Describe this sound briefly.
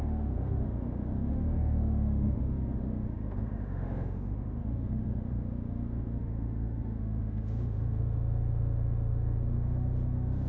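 Motorcycle engine and exhaust under way.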